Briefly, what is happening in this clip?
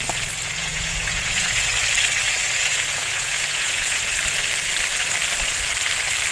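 Whole bitter gourds frying in hot oil in a kadai: a steady sizzling hiss.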